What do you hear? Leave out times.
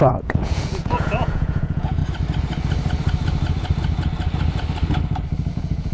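Honda Monkey 125's single-cylinder four-stroke engine idling steadily.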